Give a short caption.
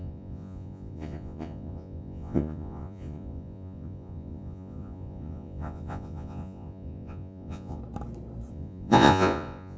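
Kitchen bowls and utensils clinking and knocking against a glass mixing bowl and the counter.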